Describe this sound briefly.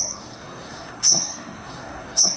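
Baby turquoisine grass parrot chick giving short, sharp, high begging chirps while being spoon-fed.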